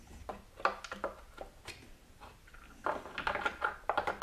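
Light plastic clicks and rubbing as a pleated air filter and its plastic cap are fitted back into a Stihl BG 86 leaf blower's filter housing, with scattered clicks at first and a quicker run of them about three seconds in.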